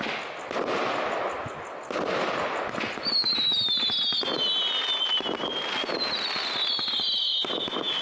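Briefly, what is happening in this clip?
Blockbuster 84-shot firework cake firing.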